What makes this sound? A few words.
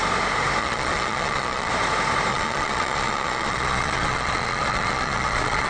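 bulldozer engine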